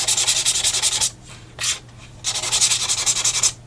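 Small sanding file rubbed quickly back and forth along the edge of a cardstock-covered cardboard box, smoothing its sides: rapid scratchy strokes in three runs broken by short pauses.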